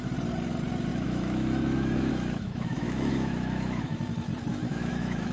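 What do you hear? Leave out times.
Motor scooter engine running under way on a rough, muddy road.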